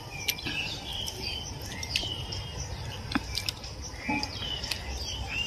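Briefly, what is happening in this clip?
Small birds chirping in short, scattered calls, with a few sharp light clicks among them over a low steady rumble.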